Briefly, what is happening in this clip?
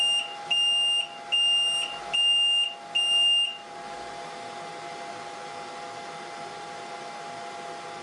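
BGA rework station beeping: one high beep.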